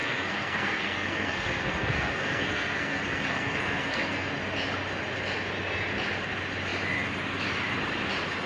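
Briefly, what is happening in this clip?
Steady rumble of distant motorway traffic, an even noise with a low hum beneath it that holds level throughout.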